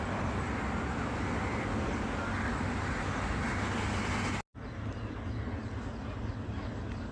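Steady outdoor background noise, a low traffic-like rumble, with faint bird calls. The sound cuts out completely for an instant a little past halfway, at an edit.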